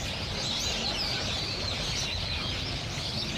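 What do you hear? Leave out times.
A dense, unbroken chorus of many birds chirping and calling, high-pitched and overlapping.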